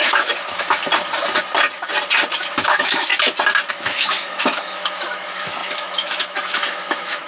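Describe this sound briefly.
Carpentry on a softwood stud frame: lengths of timber knocked, dropped and shifted.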